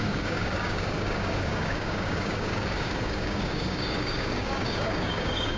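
Night street traffic: engines of passing jeepneys and cars running over a steady road noise, getting louder near the end as a car passes close.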